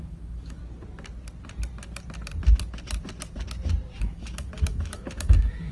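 Rapid, irregular run of small hard clicks and taps, with a few soft low bumps, from paintbrush and plastic painting gear being handled.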